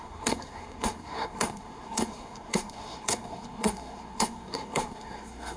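A hammer striking the top of a 3/8-inch steel rebar stake, driving it down into the ground: ten sharp metallic strikes at an even pace of about two a second, stopping about five seconds in.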